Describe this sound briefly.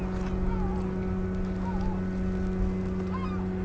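A steady mechanical hum made of several constant tones.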